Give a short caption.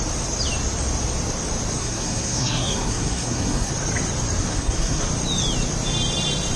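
Outdoor woodland ambience: insects, likely crickets, droning steadily on one high pitch.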